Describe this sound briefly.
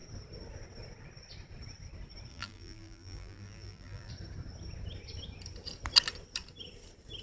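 Outdoor evening chirping.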